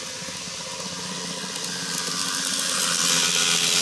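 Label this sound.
model train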